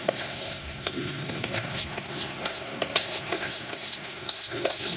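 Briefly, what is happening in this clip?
Browned hamburger sizzling in a frying pan as a filling mixture is scraped in from a steel saucepan and stirred with a spatula, with many quick scrapes and taps.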